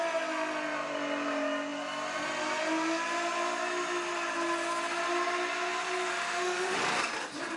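Nissan GT-R R35 drift car's engine held at high revs while it spins its rear tyres in a smoky donut, a steady high engine note that dips slightly and climbs back. Near the end the steady note breaks off into a rush of noise.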